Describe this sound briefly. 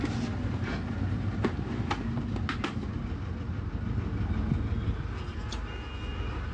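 Steady low rumble of background noise with scattered sharp clicks and taps as a motorcycle helmet and its visor are handled, and a few brief high beeping tones.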